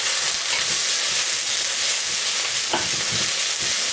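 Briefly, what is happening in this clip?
Chopped onion, wild garlic and rosemary sizzling steadily in hot olive oil in a frying pan, with a couple of faint knocks.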